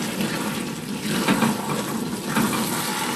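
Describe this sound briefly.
A spatula stirring simmering okra stew in a pot: soft, wet stirring sounds of the thick stew moving.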